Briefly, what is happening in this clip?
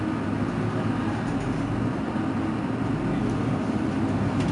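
Mercedes-Benz Citaro C2 city bus running, heard from on board: a steady low drone of drivetrain and road noise.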